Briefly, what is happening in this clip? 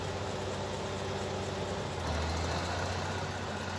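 Crawler bulldozer's diesel engine working.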